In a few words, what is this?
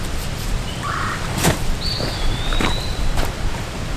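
bird call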